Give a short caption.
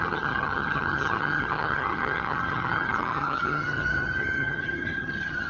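Emergency vehicle siren.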